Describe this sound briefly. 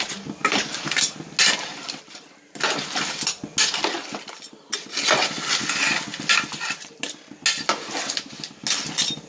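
Long metal spoon stirring crab gravy in an aluminium pot, scraping and clinking against the pot in irregular strokes.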